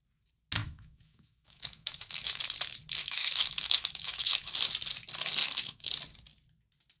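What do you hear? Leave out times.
A trading-card pack wrapper being torn open and crinkled.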